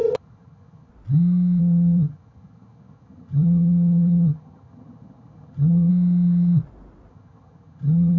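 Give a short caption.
An outgoing phone call ringing: two ringback tones.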